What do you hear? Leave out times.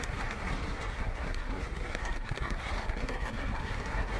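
Road bicycle rolling fast over cobblestones, heard through a bike-mounted camera: wind on the microphone and a dense, steady rattle of many small knocks from the shaking bike and camera.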